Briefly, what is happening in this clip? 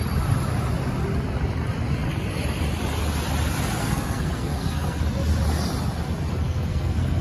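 Steady wind rumbling on the microphone over the wash of calm sea water.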